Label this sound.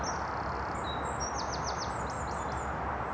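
bird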